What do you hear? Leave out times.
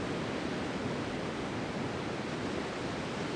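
Ocean surf: a steady, even wash of breaking waves with no single wave standing out.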